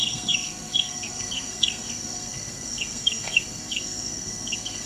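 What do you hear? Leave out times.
Week-old Brahman chicks peeping: many short chirps that drop in pitch, coming singly and in quick runs, over a steady high-pitched whine.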